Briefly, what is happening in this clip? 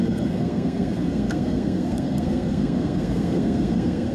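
A steady, loud, low rushing noise with no pitch changes, its source not shown.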